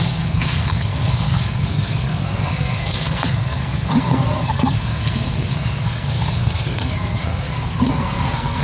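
Steady high-pitched drone of an insect chorus, held on two close pitches, over a low steady rumble, with a few faint scattered clicks.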